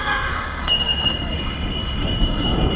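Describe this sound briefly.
Bicycle bells ringing over and over in a large crowd of cyclists, several high ringing tones overlapping and starting and stopping throughout, over a steady low rumble of wind and road noise.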